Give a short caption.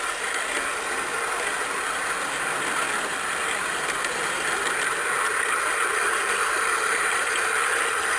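Garden-scale model train running steadily along its track, a continuous mechanical running noise with occasional sharp clicks.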